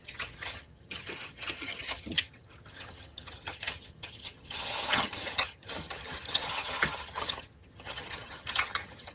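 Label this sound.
artificial flowers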